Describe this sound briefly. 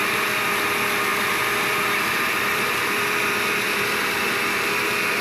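Countertop blender running steadily, puréeing peaches with cream cheese and water: an even motor whine over the churning of the liquid.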